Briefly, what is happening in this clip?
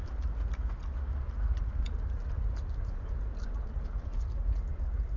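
Close-up chewing of raw bitter melon, with irregular crisp crunches and mouth clicks over a steady low rumble.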